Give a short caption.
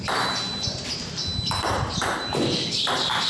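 Table tennis ball clicking off paddles and the table.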